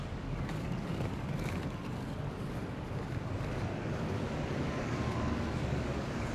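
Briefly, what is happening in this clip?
Steady city road traffic: cars and vans in slow, congested traffic, engines running and tyres on asphalt.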